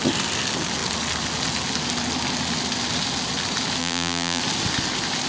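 Steady, even hiss of outdoor background noise, with one brief faint knock less than half a second in.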